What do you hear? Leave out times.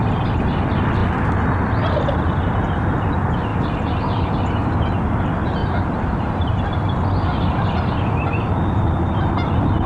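Wild turkeys calling faintly and intermittently from the field, short scattered calls over a steady low rumble.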